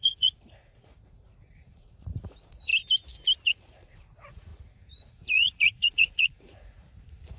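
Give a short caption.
Herding whistle signals to a stock dog working cattle: several quick runs of short high pips.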